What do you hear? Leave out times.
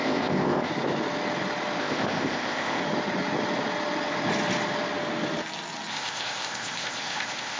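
Foden 8×6 truck's turbodiesel engine running under load with a steady whine while the hook-loader arm lifts an armoured vehicle onto the bed.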